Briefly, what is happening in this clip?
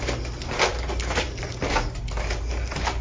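Irregular crinkling and clicking from someone walking while holding a phone: footfalls on a hardwood floor mixed with handling rustle. A steady low hum runs underneath.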